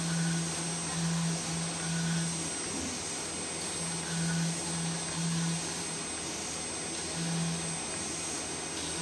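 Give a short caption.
Router spindle of a vertical CNC panel machine running and cutting a composite panel, with its dust extraction, giving a steady loud whine and hiss.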